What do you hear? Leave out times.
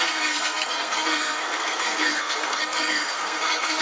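Electric hand planer running and cutting along a maple cue shaft blank: a motor whine under a rough cutting noise.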